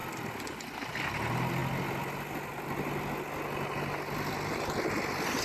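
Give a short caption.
JCB 3DX backhoe loader's diesel engine working under load.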